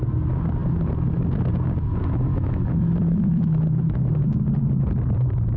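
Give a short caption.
Morris 1100 banger's four-cylinder engine running, heard from inside the stripped-out cabin.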